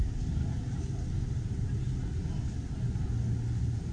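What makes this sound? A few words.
car engine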